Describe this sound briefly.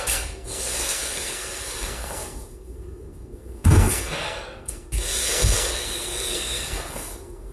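A man breathing hard during exertion.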